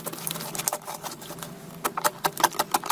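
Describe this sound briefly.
Hands working slime.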